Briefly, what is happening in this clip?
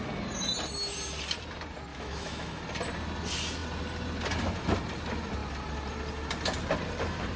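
Scorpion automated side-loader garbage truck running, its diesel engine revving up and down as the hydraulic arm works.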